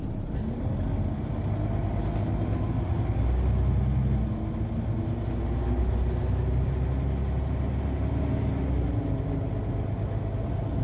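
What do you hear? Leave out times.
Scania OmniCity single-deck bus's diesel engine and drivetrain heard from inside the saloon as the bus drives along, with a constant low rumble. Its pitch climbs and drops back several times as it accelerates and changes gear.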